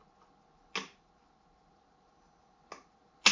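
Mossberg MC1 pistol's trigger dry-firing under a trigger pull gauge: a sharp click as the trigger breaks near the end, the loudest sound, with a few fainter clicks of the gun and gauge before it.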